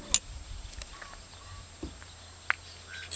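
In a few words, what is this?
bird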